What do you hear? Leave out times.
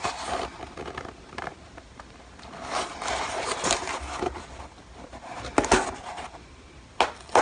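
Sheets of EVA floor-mat foam being handled, flexed and pressed against each other and the cutting mat: irregular rubbing and scuffing.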